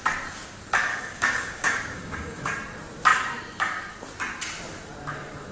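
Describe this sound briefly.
Hard billiard balls clicking against each other, about ten sharp ringing clicks at uneven intervals.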